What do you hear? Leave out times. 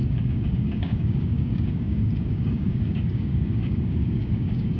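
Airliner cabin in turbulence: a loud, steady low rumble of engine and airflow noise.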